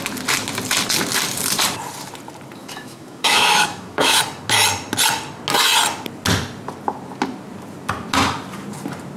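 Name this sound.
knife chopping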